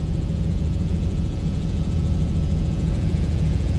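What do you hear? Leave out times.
Tour helicopter's engine and rotor running steadily in flight, heard from inside the cabin as a constant low hum.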